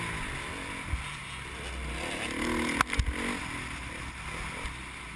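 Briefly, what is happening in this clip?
Motocross dirt bike engine heard from a helmet-mounted camera, revving up and down repeatedly as the rider works through the track, with wind rushing over the microphone. Occasional sharp knocks from the bike over the rough track.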